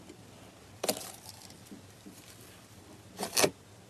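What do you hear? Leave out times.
A fist pressing again and again into a large batch of white fluffy slime.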